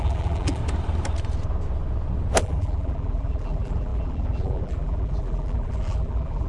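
Boat engine idling with a steady low hum. A single sharp knock comes about two and a half seconds in, and there are a few faint ticks.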